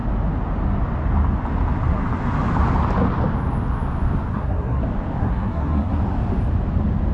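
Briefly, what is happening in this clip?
City street traffic: a steady rumble of cars.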